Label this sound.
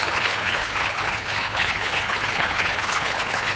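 applause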